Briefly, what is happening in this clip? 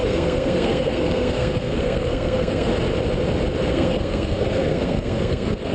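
Steady rush of wind buffeting a helmet-mounted camera microphone at downhill longboarding speed, mixed with the rolling roar of longboard wheels on asphalt, with two brief dips in the noise.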